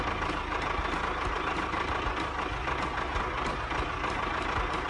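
Steady tractor engine sound, a fast low chugging rumble that runs at an even level while the miniature tractor drives along.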